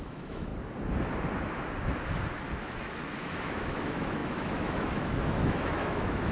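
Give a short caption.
Surf breaking on a shingle beach.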